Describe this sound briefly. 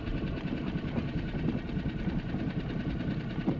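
Small boat's outboard motor idling steadily, a low, even rumble.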